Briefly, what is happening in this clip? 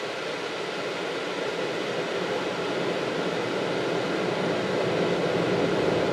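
Frigidaire 12,000 BTU window air conditioner running with its compressor just started.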